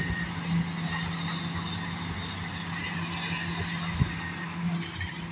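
Demolition excavators' diesel engines running steadily, with a single sharp knock about four seconds in.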